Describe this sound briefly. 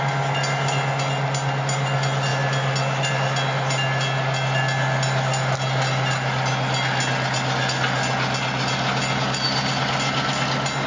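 EMD GP10 diesel switcher locomotive, with a 16-cylinder EMD 567 engine, starting a train of boxcars.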